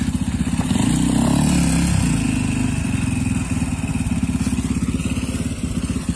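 Dirt bike engine running with a steady low pulse, with a burst of revving about a second in that then settles back.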